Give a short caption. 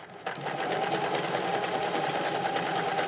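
A few clicks.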